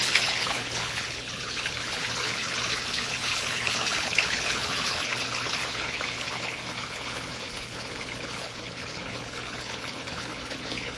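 Dirty wash water draining out of a Densor portable single-tub washer through its drain tube, a steady trickle and splash of water that slowly eases off. This is the drain at the end of the wash cycle.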